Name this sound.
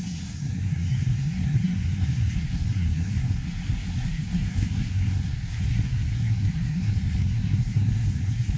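combine harvester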